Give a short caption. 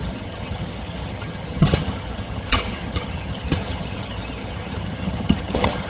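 Long-handled hoe chopping into dry, grassy ground.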